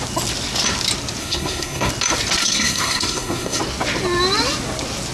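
Backyard chickens clucking among short rustling clicks, with one drawn-out call that rises and falls about four seconds in.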